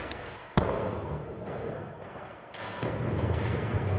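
Skateboard wheels rolling on a wooden miniramp with a low rumble. A sharp clack of the board hitting the ramp comes about three-quarters of a second in. The rumble builds again a little before three seconds in.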